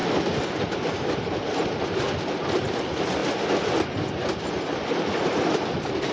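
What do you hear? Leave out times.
Tram running on its rails: a steady noise of wheels on track.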